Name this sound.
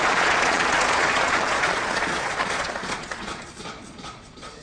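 applause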